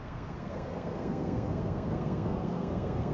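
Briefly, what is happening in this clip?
Ocean surf breaking and washing up the sand, with wind on the microphone.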